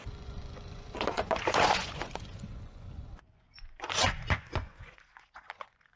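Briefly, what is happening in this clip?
A run of separate crushing events under a car tyre, mostly sharp cracking, snapping and crunching with short quieter gaps between them.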